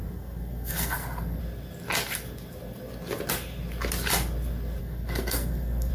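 Clear plastic pocket pages of a ring binder being turned by hand: soft handling with several light clicks and taps, the sharpest a little past halfway.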